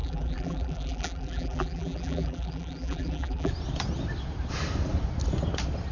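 EGO 56-volt brushless cordless lawn mower running while cutting grass: a low, steady hum with a few light clicks. Near the end the motor hum suddenly becomes much louder, with a steady low pitch.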